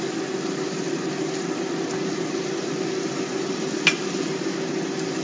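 Beef and chopped kimchi sizzling over high heat in a stone pot: a steady frying hiss over a steady low hum, with one short click about three and a half seconds in.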